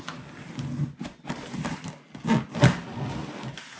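A small knife slitting the packing tape along a cardboard box's seam: irregular scrapes and rubs on the cardboard, with two louder scrapes a little after two and a half seconds in.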